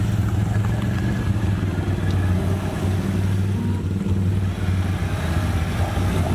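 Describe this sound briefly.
Can-Am Outlander XMR ATV V-twin engine running under steady load while crawling through deep water.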